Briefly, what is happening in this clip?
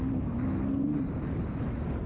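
Dirt bike engine ridden hard on a motocross track, revving up and falling back again and again as the throttle opens and closes through corners and jumps.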